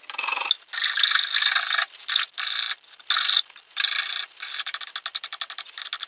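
Hand file rasping in repeated short strokes across the edges of a segmented walnut and maple vase, shaping its cut-out rim and spikes. About a dozen faint, scratchy strokes follow one another with brief gaps.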